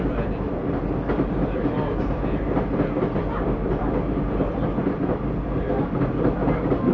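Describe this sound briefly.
Class 142 Pacer diesel railbus running along the line: a steady diesel rumble with the wheels clicking over the rail joints.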